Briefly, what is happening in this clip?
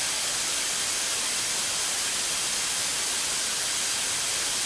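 Steady, loud static hiss with faint, high steady whine tones over it, unchanging throughout, with no other event.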